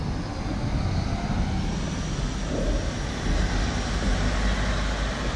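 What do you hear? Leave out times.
Steady rushing road noise while riding a bicycle: wind buffeting the microphone, with the low rumble of traffic and tyres on the road.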